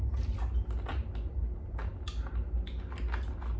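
Plastic drink bottle being drunk from and its cap twisted back on: a run of small, irregular plastic clicks and creaks over a steady low hum.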